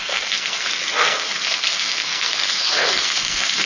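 Water running in a thin sheet over a bare rock slab and spilling off a rock ledge in a small waterfall, a steady hiss. A few faint, short sounds rise over it.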